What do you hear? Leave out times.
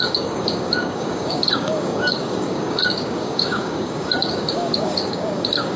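Rainforest ambience.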